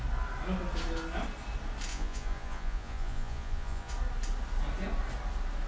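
Indistinct, low voices talking in a room over a steady low electrical hum, with a few sharp clicks scattered through.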